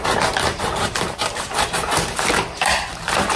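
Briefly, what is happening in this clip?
Packaging being opened by hand: a rapid, scratchy rustling and tearing.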